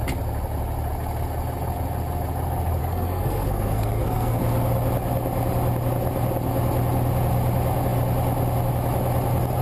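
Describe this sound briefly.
Cessna 172's piston engine and propeller, heard from inside the cabin.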